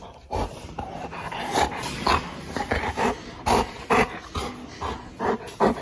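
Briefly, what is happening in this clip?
Golden retriever making excited greeting noises right at the phone: short, uneven bursts of whining and panting, a happy dog's welcome.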